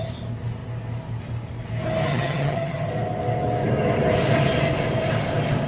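Soundtrack of a film playing on a television: a steady low rumble, joined about one and a half seconds in by a held mid-pitched tone and a hiss that swells near the end.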